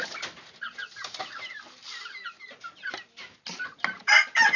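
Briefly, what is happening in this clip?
Chickens clucking among scattered knocks and rattles of hands working at a wooden, wire-mesh coop.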